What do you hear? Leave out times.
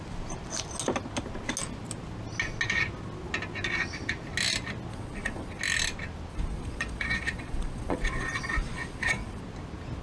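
Scattered metallic clicks and clinks of hand tools and brake-caliper hardware being handled while a caliper bolt is threaded back in by hand.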